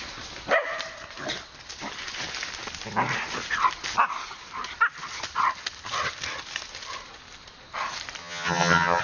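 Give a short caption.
Dogs barking and yipping in play: spaced single barks.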